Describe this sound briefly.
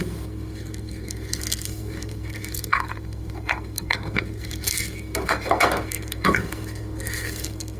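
Small plastic containers and packaging being handled: scattered clicks, taps and crinkles at irregular intervals, some in short clusters, over a steady low hum.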